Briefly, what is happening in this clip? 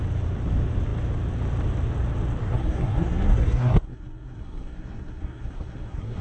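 Cagiva Navigator motorcycle's V-twin engine running at road speed, heard from on board with the rush of travel.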